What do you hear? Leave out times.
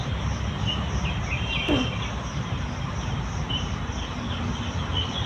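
Outdoor garden ambience: a steady high insect drone with scattered short bird chirps.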